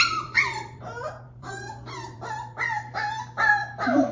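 Seven-week-old Cardigan Welsh Corgi puppy crying in a rapid run of high, downward-bending yelps, about three a second.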